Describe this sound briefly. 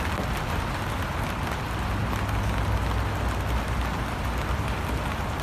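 Steady rainfall.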